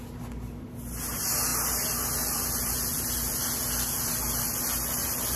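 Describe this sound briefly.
Garden hose spray nozzle hissing steadily as water is sprayed onto a wooden fence, rinsing off a chemical wood cleaner.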